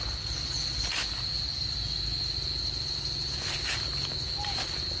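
Insects buzzing: one steady high-pitched drone, with a few sharp clicks about a second in and again near four seconds in.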